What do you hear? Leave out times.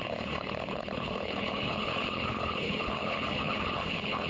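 Quarter midget race car's small single-cylinder engine running at racing speed, heard up close from on board the car, loud and steady with only slight rises and falls through the turns.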